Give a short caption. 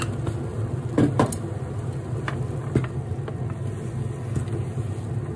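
Steady low fan hum of an induction hob, with a few sharp clicks and knocks as a plastic oil bottle is handled and chopsticks tap a metal tamagoyaki pan.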